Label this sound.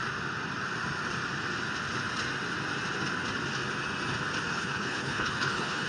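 tractor and baler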